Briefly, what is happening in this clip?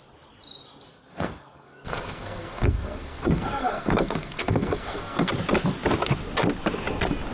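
A few short bird chirps, each falling in pitch, over a quiet background.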